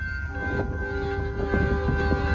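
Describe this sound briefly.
Railroad crossing warning bell ringing steadily.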